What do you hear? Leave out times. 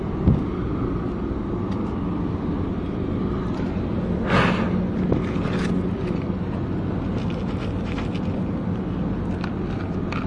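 Stray cats meowing now and then, with a few brief rattles of dry cat kibble shaken in a plastic tub and poured onto pavement, over a steady low background hum.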